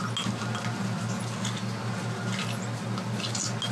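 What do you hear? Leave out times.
A few short soft clicks and scuffs.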